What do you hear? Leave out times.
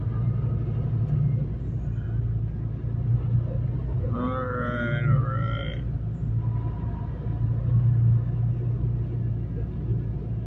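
Semi-truck's diesel engine running at low speed while rolling slowly, heard from inside the cab as a steady low hum.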